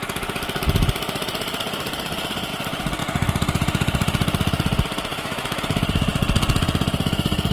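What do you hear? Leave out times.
Honda FJ500 DLX tiller's small single-cylinder four-stroke engine running steadily as its spring tines dig through the soil.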